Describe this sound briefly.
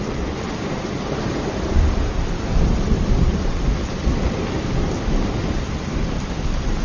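Steady rain falling, with low rumbles of thunder.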